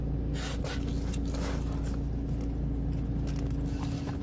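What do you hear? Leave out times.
Someone chewing and eating pepperoni pizza close to the microphone, with scattered sharp clicks and scrapes from handling the cardboard pizza box, over a steady low hum.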